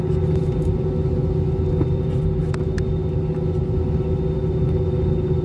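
Inside the cabin of a Super Air Jet airliner taxiing: the turbofan engines and cabin air make a steady drone with a low rumble and a few held hums. A couple of faint clicks come about two and three seconds in.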